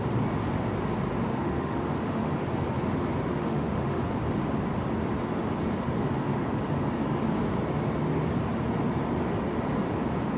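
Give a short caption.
Steady city traffic noise, even and unbroken, with a faint high pulsing buzz over it. No thunder is heard.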